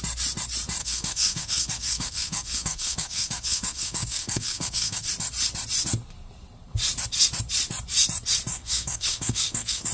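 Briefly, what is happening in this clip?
Rubber hand air blower bulb squeezed rapidly over a laptop logic board, giving a quick run of hissing puffs of air.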